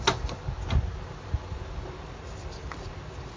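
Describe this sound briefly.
Light knocks and taps of small objects being set down and moved around on a desk, a round coaster among them.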